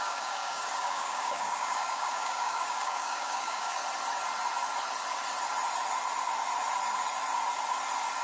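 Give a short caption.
Handheld hair dryer blowing steadily, drying wet chalk paste. Its motor whine rises and settles to a steady pitch just after it switches on.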